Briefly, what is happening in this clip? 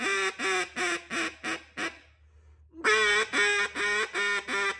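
Handmade bocote-wood duck call blown in several rapid strings of short quacks.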